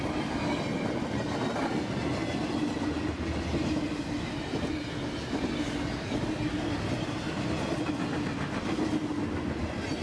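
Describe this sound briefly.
Container cars of a long CSX double-stack freight train rolling past close by: a steady rumble with wheel clatter over the rails.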